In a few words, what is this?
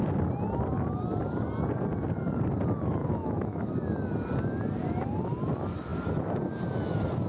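fire engine siren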